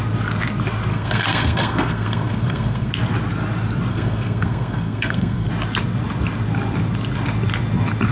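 Someone biting into and chewing a Dubai chocolate bar with a crunchy filling: one louder crunching bite about one and a half seconds in, then faint, scattered chewing clicks.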